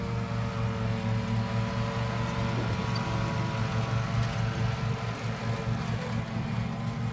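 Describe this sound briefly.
Ride-on lawn mower engine running steadily as the mower drives across the lawn.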